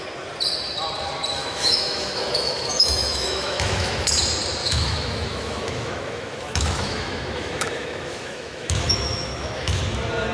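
A basketball bouncing on the court floor, a series of irregular thumps, with players' voices around it.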